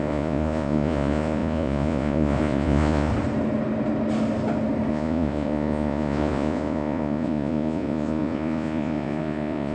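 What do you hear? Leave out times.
Mercedes-Benz Citaro's OM 457 hLA straight-six diesel idling while the bus stands still.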